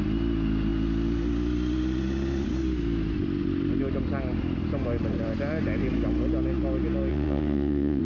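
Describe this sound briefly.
BMW S1000RR's inline-four engine running under way at low speed.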